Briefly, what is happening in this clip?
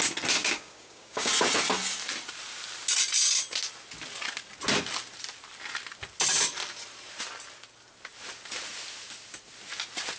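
Irregular clattering and knocking of hard objects being handled and set down, about a dozen sharp knocks spread out with quieter rustling between them.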